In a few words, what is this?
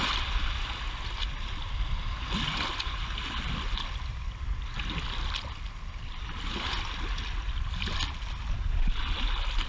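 lake waves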